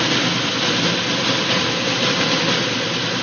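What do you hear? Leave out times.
Nissan V6 engine idling steadily while it warms up, so the thermostat opens and trapped air bleeds out of the cooling system.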